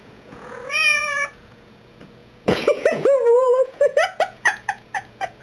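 Black-and-white tomcat in mating season meowing and yowling: a drawn-out meow about half a second in, then a louder, longer yowl about two and a half seconds in, followed by a quick run of short sharp sounds.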